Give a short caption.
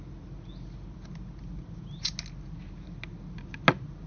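Light clicks and knocks of a small wind generator's plastic and metal parts being handled and screwed onto a tripod.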